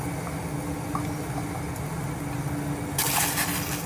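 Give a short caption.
Stainless steel pot of water boiling, a steady bubbling over a low steady hum.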